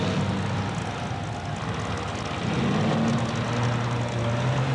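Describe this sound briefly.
Lifted mud truck's diesel engine revving hard as the truck drives through deep mud.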